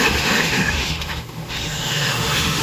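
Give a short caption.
Tap water pouring into a stainless steel sink drain packed with ice cubes, over the steady hum of an InSinkErator garbage disposal running. This is the ice trick for cleaning out a slow-moving, gunked-up disposal.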